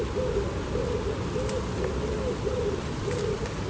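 A bird cooing: a steady run of low, soft, hooting notes that follow one another with hardly a break.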